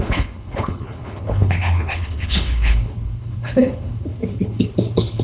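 Small white dog playing rough with a shawl over its owner's feet: cloth rustling and the dog's snuffling and breathing, with a short whine about three and a half seconds in followed by a quick run of short breaths, about five a second.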